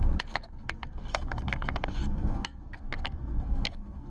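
Irregular clicking and rattling inside a moving vehicle's cab, over a low engine and road rumble that drops off about half a second in. The clicks come quickly, bunched together in the first two seconds, then spaced further apart.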